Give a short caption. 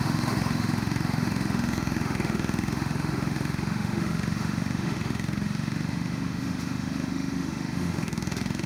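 Riding lawn mower's Loncin 6.5 hp single-cylinder engine running steadily while mowing.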